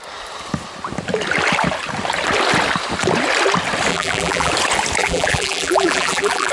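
Close splashing and sloshing of river water as a hooked grayling is landed by hand, with small knocks and drips. It starts quietly and gets busier after about a second and a half.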